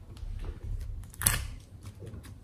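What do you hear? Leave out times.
Hands handling a thin, clear plastic mould tray of heart shapes.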